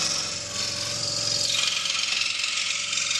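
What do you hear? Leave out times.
Proxxon DS 460 scroll saw running, its induction motor and reciprocating blade making a steady fast mechanical buzz with a light rattle.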